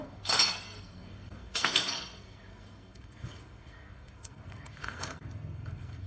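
Two sharp metal-and-glass clinks, about half a second in and again a second later, from the toaster oven's glass door being handled. Near the end comes a fainter rasp of masking tape being pulled off its roll.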